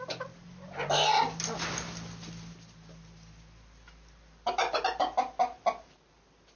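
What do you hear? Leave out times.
Chickens in a shed: hens give soft short clucks and rising calls.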